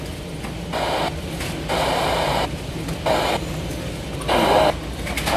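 Timex T618T clock radio's FM tuner stepping up between stations: its speaker breaks into short stretches of noise and quieter gaps, changing about once a second, with no steady station heard.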